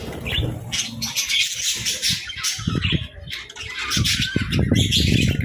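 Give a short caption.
A flock of budgerigars chattering and chirping, with squawks among the warbling. Several bursts of low rumble break in.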